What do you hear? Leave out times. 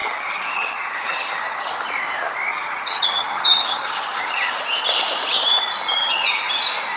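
Songbirds chirping with short, sliding calls over steady outdoor ambience. A boxer dog bites into a whole cucumber with a few short, sharp crunches.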